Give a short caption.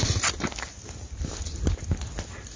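Golden retrievers padding and sniffing about on a path while a person walks with them: small crunching footsteps and scattered clicks.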